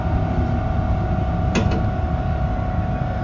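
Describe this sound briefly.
Inside an Alstom Coradia X60B electric commuter train slowing to a stop.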